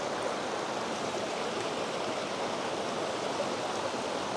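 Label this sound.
river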